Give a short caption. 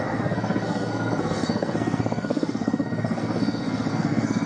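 Mil Mi-8 helicopter's twin turboshaft engines running with a steady high whine over the rapid, even beat of the main rotor as it taxis across the apron.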